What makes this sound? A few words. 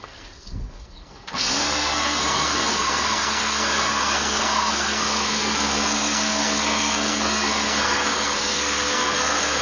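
pressure washer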